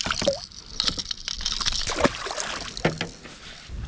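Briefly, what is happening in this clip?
Water splashing and sloshing around a small boat, with scattered knocks and rustles of handling.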